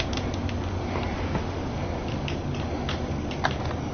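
Irregular light clicks and ticks, several close together about half a second in and a few more spread later, over a low steady hum.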